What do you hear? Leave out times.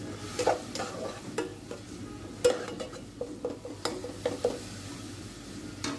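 Flat metal spatula stirring and scraping onion, ginger and garlic paste as it fries in oil in a metal pot, over a steady sizzle, with irregular scrapes against the pan. The spice paste is being cooked down until the oil separates.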